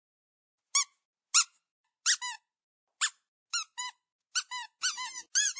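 Squeaky dog toy squeezed repeatedly: a string of short, high squeaks starting about a second in, many in pairs of a sharp squeak and a longer, lower falling one, coming quicker toward the end.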